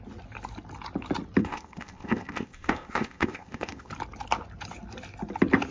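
An American Bully dog eating from a stainless steel bowl: a string of irregular chomps and smacks as it works through the food.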